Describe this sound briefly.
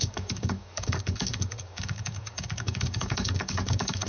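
Keyboard typing.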